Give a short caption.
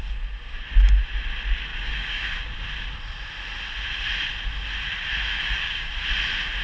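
Wind rushing over the microphone of a skier's action camera and skis hissing through powder snow on a descent, with irregular low buffeting thumps throughout.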